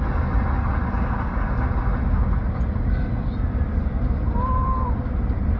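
Steady low rumble of background noise inside a parked car's cabin, with a faint short tone about five seconds in.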